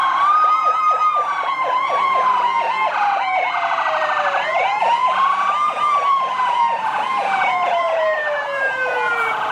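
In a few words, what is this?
siren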